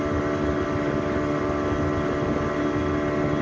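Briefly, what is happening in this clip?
Towing speedboat's engine running steadily at cruising speed, with wash and wind.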